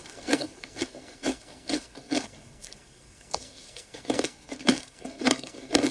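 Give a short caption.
Matcha-powdered ice crunched between the teeth in quick runs of crisp cracking crunches, with short pauses between mouthfuls. A metal spoon scrapes through the ice in the plastic tub between bites.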